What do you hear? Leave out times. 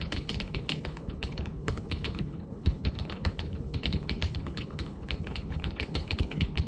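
Mechanical keyboard with KTT Red Wine linear switches lubed with Krytox 205G0, a gasket-mounted polycarbonate plate and a black acrylic case, being typed on in a fast, continuous patter of keystrokes.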